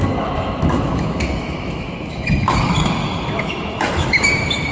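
Badminton rally: rackets striking the shuttlecock in sharp cracks, the loudest two about two-thirds of the way in and near the end, with short high squeaks of court shoes on the floor between them.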